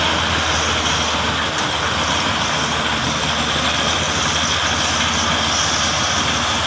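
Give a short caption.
Crawler bulldozer's diesel engine running under load as it pushes soil, with a fast, even pulsing beat and its note shifting a few times.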